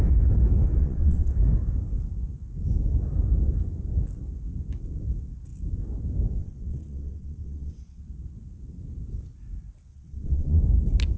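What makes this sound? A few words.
wind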